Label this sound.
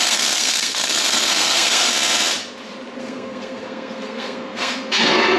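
angle grinder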